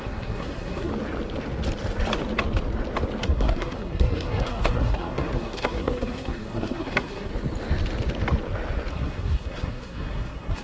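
Mountain bike riding down a dry dirt trail: wind buffeting the action camera's microphone and tyres rumbling over the ground, with frequent sharp clicks and knocks from the bike as it goes over bumps.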